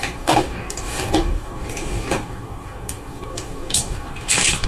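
Computer keyboard keystrokes: a few single key clicks spaced about a second apart, then a quick run of several near the end.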